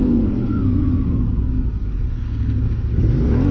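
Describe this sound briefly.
Yamaha Ténéré 700's parallel-twin engine, fitted with an Arrow high exhaust, revving up and down under throttle, its pitch rising and falling several times.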